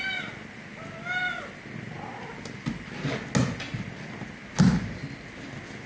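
A kitten meows twice, two short calls that rise and fall in pitch, then scrabbling knocks as it climbs out of a fabric storage box, the loudest a sharp knock about four and a half seconds in.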